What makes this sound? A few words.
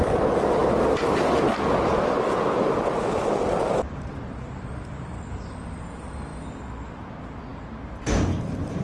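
skateboard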